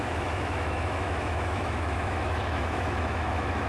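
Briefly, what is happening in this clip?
Hitachi diesel-electric locomotive running with a steady low engine drone as it creeps at walking pace toward a passenger carriage to couple on, growing slightly louder as it comes closer.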